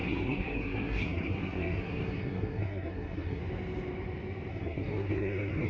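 JR East E235-1000 series electric multiple unit pulling out along the platform: a steady rumble of wheels on rail with the inverter and traction motor whine rising slowly in pitch as the train gathers speed.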